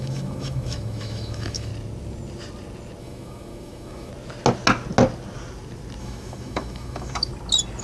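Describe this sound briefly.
Scattered light knocks, clicks and small scrapes of hand tools and wood being handled at a workbench: a hand brace with an auger bit, a bar clamp and a hickory board.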